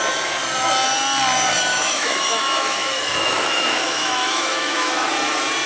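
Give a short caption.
Radio-controlled model helicopters flying, their engines and rotors whining continuously, the pitch rising and falling over and over as they throttle and manoeuvre.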